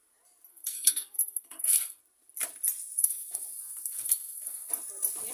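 Metal spatula clinking and scraping against a hot iron tawa as a paratha is lifted, turned and pressed, starting about half a second in, over a steady light sizzle of the frying paratha.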